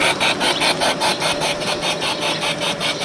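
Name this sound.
model train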